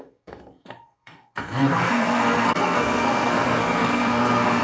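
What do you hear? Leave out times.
A string of short, evenly spaced taps.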